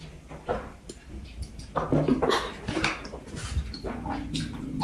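Drinking water from a glass: gulps and swallows with small mouth noises and light clicks of the glass, and a louder knock about two seconds in.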